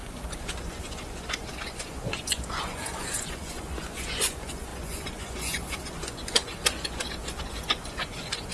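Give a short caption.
Close-up chewing and biting of a hot dog topped with crunchy garlic flakes, with scattered small crunches throughout over a steady low hum.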